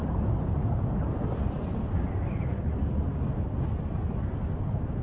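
Erupting crater of the Litli-Hrútur vent, Fagradalsfjall, giving a steady low rumble as lava spatters and fountains, with wind noise on the microphone.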